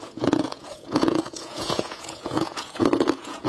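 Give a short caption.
Hard ice chunks bitten and chewed close to a clip-on microphone.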